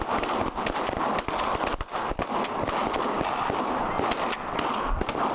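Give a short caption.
A big flock of snow geese calling overhead, a dense, constant chorus of overlapping honks.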